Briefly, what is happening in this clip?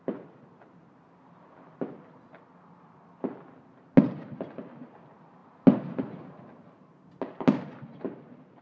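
Aerial fireworks bursting.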